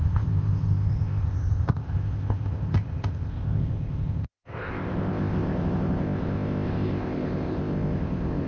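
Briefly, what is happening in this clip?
Motorbike riding through street traffic: steady engine and road rumble.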